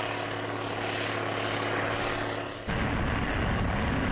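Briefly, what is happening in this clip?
Steiger Cougar ST280's big six-cylinder diesel engine running steadily under load while pulling a mulch finisher through the field.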